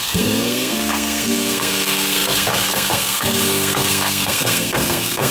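Ground beef sizzling in a hot oiled frying pan while it is broken up and stirred with a plastic chopper, the tool scraping and clicking against the pan now and then.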